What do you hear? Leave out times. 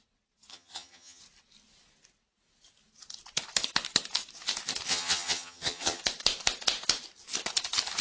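Glossy printed plastic wrapper crinkling and tearing as it is peeled off a lollipop ball by hand. It comes in bursts with short pauses, with scattered sharp clicks.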